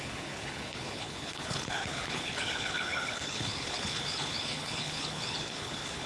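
Birds calling outdoors: a falling whistle and then a rapid run of short, high chirps, about five a second, through the middle, over a faint steady high tone. A couple of sharp knocks about one and a half seconds in.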